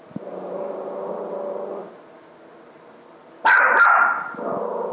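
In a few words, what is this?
dog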